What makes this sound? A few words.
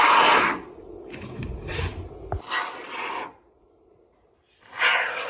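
scraping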